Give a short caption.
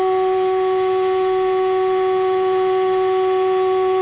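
NordMende Elektra 58 valve radio's loudspeaker giving out the steady test tone of the signal generator's 550 kHz signal while the antenna coil is slid along the ferrite loop stick for the AM alignment.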